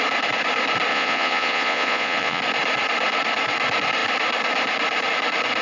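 P-SB7 spirit box sweeping the radio band at 100 milliseconds per step on forward sweep, giving a steady hiss of radio static through its small speaker.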